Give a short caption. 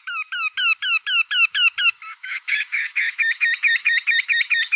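Eurasian wryneck singing.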